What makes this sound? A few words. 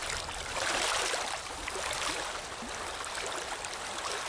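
lake water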